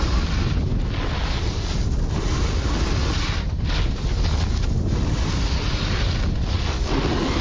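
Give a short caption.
A snowboard's edges scraping across hard-packed groomed snow, the hiss swelling and fading with each turn, under a steady rumble of wind buffeting the microphone.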